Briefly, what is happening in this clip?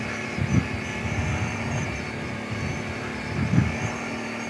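Kawasaki Brute Force 750 ATV's V-twin engine running steadily while riding a rocky trail.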